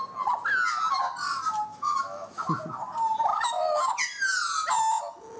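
Black-backed Australian magpie carolling: a loud run of warbling, fluting whistles that slide up and down in pitch, stopping about four and a half seconds in.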